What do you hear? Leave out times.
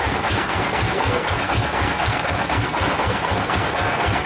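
Sawmill band saw and the engine driving it running steadily: a fast, even engine beat under a continuous hiss, as a large log is fed through on the saw carriage.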